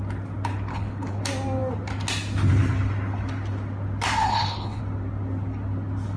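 Hard plastic parts of a Power Rangers Dino Charge toy clicking and snapping as it is handled, with a handful of sharp clicks, the loudest about two and four seconds in.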